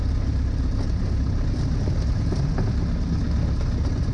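Piper L-4 Cub's 65-horsepower engine running steadily at low power as the taildragger taxis.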